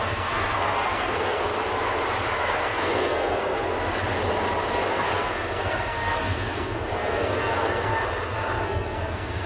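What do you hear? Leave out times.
Boeing 777-200's twin jet engines at takeoff thrust as the airliner rolls, lifts off and climbs away. A loud, dense engine noise carries a thin whine that slowly falls in pitch.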